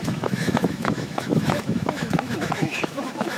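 Running footsteps, about three a second, with faint voices in the background.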